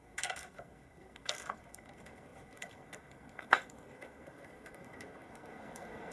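A few quiet clicks and clinks of a hand socket wrench on the small engine's 8 mm ignition-coil mounting bolts as they are unscrewed, with one sharp click near the middle.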